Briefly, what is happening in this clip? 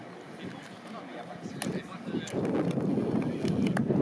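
Several men's voices talking and calling out at once, in no clear words, with scattered short sharp claps or slaps.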